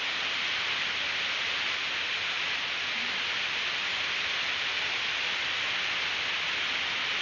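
Steady rushing hiss of falling water from the waterfall and its stream, even and unbroken.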